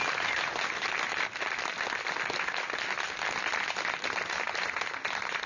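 Crowd applauding with many hands clapping. A brief thin high tone sounds at the very start.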